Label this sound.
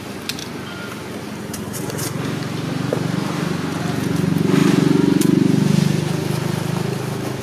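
rumble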